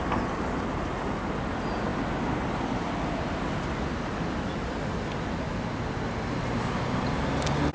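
Steady road traffic noise: the rumble and hum of cars and engines passing.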